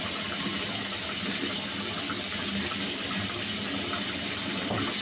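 Potato chunks frying in hot oil: a steady, even sizzle.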